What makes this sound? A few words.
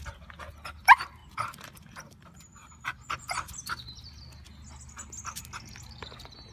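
dog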